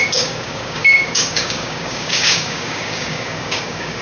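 Sharp metallic clicks and knocks in two pairs about a second apart, the first of each pair ringing briefly, then a short hiss, over a steady background hum.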